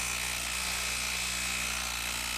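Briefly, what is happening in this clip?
Makita 12-volt impact driver hammering steadily without a break as it drives a long lag screw into a wooden log through a socket and adapter. This is a long, hard drive under load.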